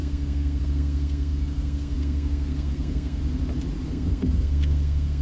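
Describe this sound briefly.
Bow-mounted electric trolling motor on a bass boat humming steadily.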